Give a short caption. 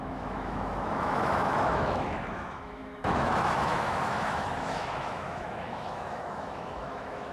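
Toyota Grand Highlander HybridMax SUV driving past.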